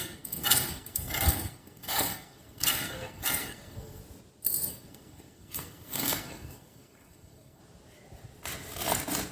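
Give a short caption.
Small kitchen knife cutting pointed gourds (parwal) held in the hand.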